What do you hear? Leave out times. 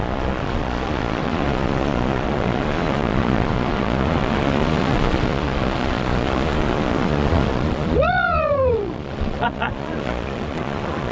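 Whitewater river rapids rushing steadily, with wind buffeting the microphone.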